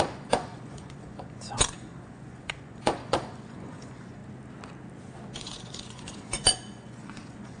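Spoon clinking and tapping against a small oven-proof baking dish as a portion lasagne is topped, a scattered series of sharp clinks, with a steady low hum underneath.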